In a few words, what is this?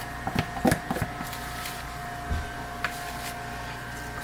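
plastic container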